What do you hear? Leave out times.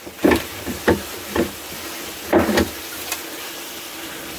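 Hand tools and metal parts knocking and clinking during hands-on engine-mount work, irregular and scattered.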